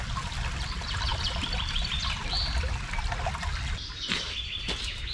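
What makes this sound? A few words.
water spout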